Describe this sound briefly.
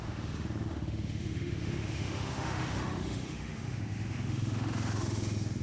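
A motor vehicle passing by.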